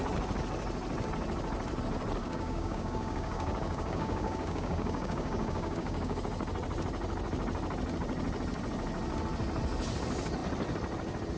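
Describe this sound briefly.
Helicopter rotor and engine noise heard from inside a doors-off cabin: a loud, steady drone.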